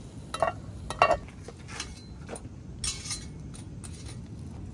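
Cast-iron lid set down on a cast-iron pot: two sharp metallic clinks about half a second apart, a little under a second in. A short rough scrape follows about three seconds in.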